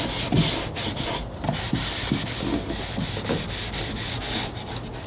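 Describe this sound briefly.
Hand rubbing back and forth over a wooden surface, working in a tung oil finish.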